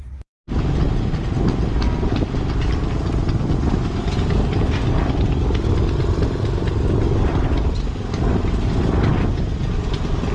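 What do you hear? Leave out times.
Detroit Diesel 16V-71N two-stroke V16 diesel (1136 cubic inches) running steadily at a constant speed.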